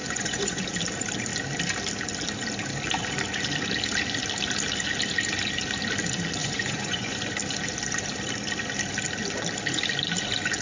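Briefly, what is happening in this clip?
Aquarium filter and air bubbles: steady bubbling, splashing water with many tiny pops.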